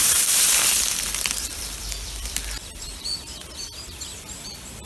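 Rustling of tall grass brushing against a walker, loudest in the first second and fading, followed by faint, high bird chirps.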